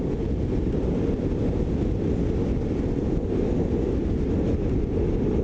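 Steady loud rush of wind buffeting the microphone while riding an electric sportbike along a street.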